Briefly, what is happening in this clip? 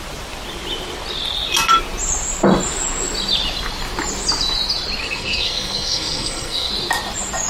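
Wire whisk stirring dry flour and cinnamon in a glass bowl, a soft scratchy mixing.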